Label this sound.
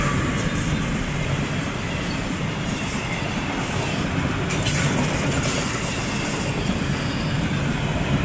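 freight train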